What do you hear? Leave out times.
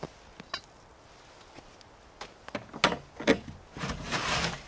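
Water poured from a plastic jerrycan into a cooking pot.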